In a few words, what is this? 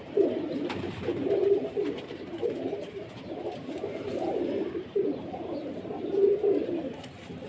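pigeon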